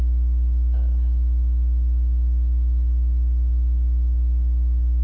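Steady low electrical mains hum with a stack of even overtones, holding at one level throughout.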